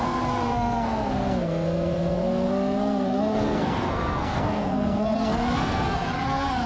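FPV quadcopter's brushless motors and propellers whining, recorded on board, the pitch rising and falling with the throttle as the drone dives and banks. The pitch dips about one and a half seconds in and turns rough and wavering around the middle.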